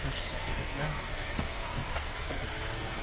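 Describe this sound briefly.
A 2002 Dodge Caravan's power window motor runs as the driver's door glass moves.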